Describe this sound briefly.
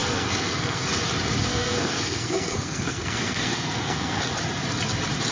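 Steady outdoor background noise with scattered faint rustles and clicks.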